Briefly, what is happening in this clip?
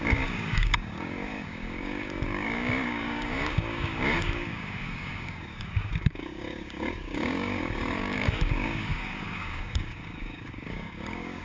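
KTM dirt bike engine revving up and down as it is ridden over rough off-road ground, with scattered knocks and clatter from the bike.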